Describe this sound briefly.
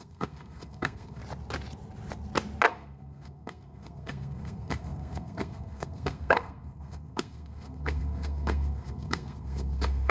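A deck of tarot cards being shuffled by hand: a run of light irregular card clicks.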